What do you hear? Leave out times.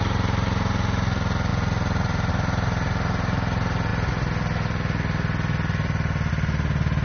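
Small engine of a tracked snowblower running steadily under load as it is walked through deep snow.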